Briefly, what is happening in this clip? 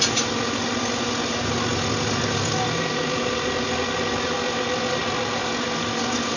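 Pillar drill motor running steadily while its bit cuts into a flat steel bar.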